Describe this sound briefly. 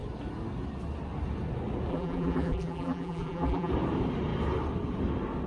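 Twin-tailed fighter jet on low approach, its engine noise steady and growing gradually louder as it nears.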